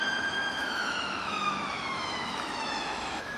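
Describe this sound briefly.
Ambulance siren sounding a slow wail.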